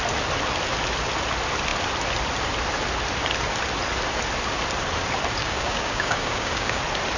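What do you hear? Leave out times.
Steady falling rain: an even hiss of rain with occasional sharper drop ticks scattered through it.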